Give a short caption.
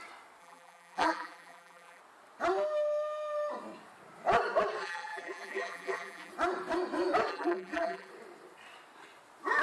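Large dogs barking and whining.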